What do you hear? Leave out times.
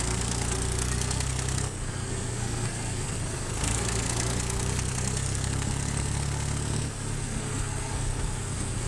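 David Brown 780 tractor's diesel engine running as it is driven, heard close from the driver's seat; the engine note steps up and down several times as the revs change.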